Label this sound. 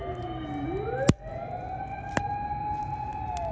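siren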